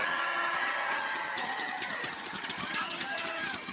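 Crowd cheering and clapping, with many overlapping voices whooping and yelling.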